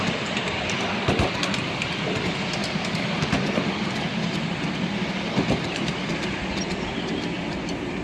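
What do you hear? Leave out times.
Ride-on miniature railway train running along the track: steady rolling wheel noise with scattered sharp clicks of the wheels over the rail joints.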